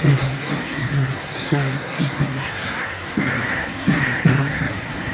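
Birds calling with short, harsh calls several times, over an uneven low background rumble.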